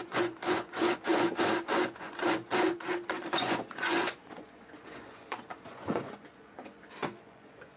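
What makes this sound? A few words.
cordless drill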